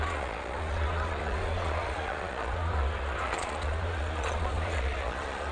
Aarau, Laurenztorgasse, Night before Maienzug, Schweiz - Party atmosphere Aarau
The streets of Aarau are full of people, plastic cups and tin cans are lying on the cobble stones, people once and again kicking them, the night before Maienzug is a large party, well known from other places...
1 July 2016, 00:30